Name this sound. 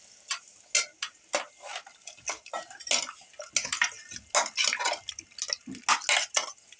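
ladle stirring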